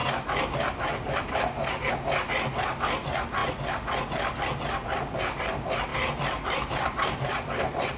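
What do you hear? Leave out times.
Steel plane iron honed on a soft Arkansas oil stone.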